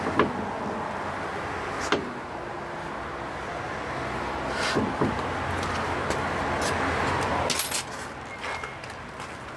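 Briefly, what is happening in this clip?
A car alloy wheel being lifted onto the hub spacer's studs: several sharp knocks and metallic clinks as the wheel and wheel nuts are handled.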